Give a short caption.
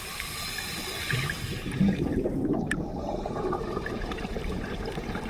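Scuba diver breathing through a regulator underwater: a short hiss on each inhale.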